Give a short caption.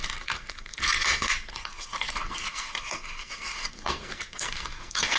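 Long acrylic nails clicking and scratching on a small cardboard box as its flaps are pried open, with the cardboard rustling and tearing. Irregular sharp clicks throughout.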